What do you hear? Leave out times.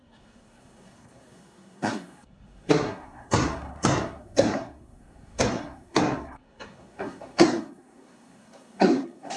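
A hammer striking the lumber of a wooden boatbuilding strongback, knocking the frame apart.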